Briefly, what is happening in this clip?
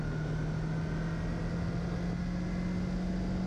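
Motorcycle engine running under the rider at a steady cruise.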